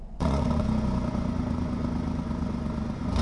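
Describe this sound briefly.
Alfa Romeo Giulia Quadrifoglio's 2.9-litre twin-turbo V6 idling.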